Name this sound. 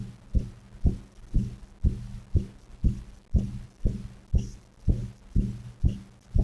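thumping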